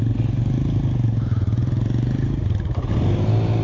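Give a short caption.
Motorcycle engine running while riding on a dirt track.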